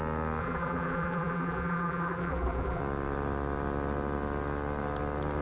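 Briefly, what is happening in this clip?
Bajaj Pulsar NS125's single-cylinder engine running through an aftermarket Akrapovic exhaust under way.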